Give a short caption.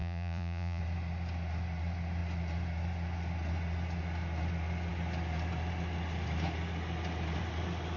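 International Harvester tractor engine running steadily while pulling a working square hay baler.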